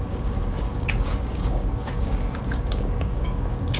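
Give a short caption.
Flaky, syrup-soaked butterfly pie (puff pastry) being pulled apart by hand and eaten: scattered light crackles from the pastry.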